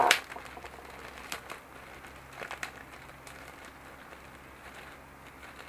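Plastic parts bag being torn open with a short, loud crinkle, then a few softer rustles and clicks of plastic being handled.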